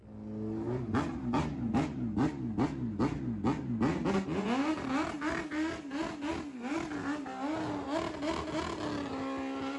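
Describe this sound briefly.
A motorcycle engine on a drag strip revving hard.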